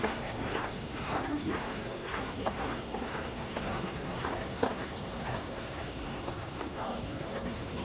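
Cicadas buzzing in a steady high-pitched drone, with the walker's footsteps about twice a second and faint distant voices underneath.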